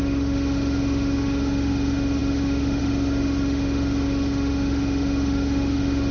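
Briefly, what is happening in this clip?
Hoover Nextra top-loading washing machine spinning steadily at high speed: a constant-pitched motor drone over a low drum rumble and hiss, holding the same speed throughout.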